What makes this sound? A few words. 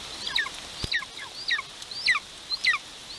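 eaglet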